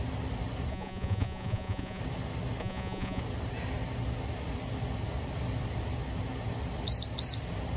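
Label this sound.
interval timer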